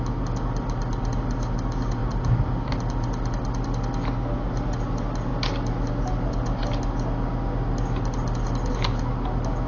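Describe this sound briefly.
Computer keyboard keys clicking in irregular runs over a steady low hum.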